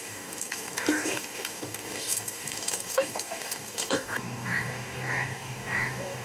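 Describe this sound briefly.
Birds calling now and then, among them short caw-like calls, over scattered sharp clicks and knocks.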